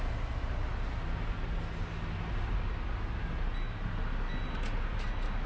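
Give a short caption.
Large diesel engine of farm machinery running steadily under load, a continuous low drone.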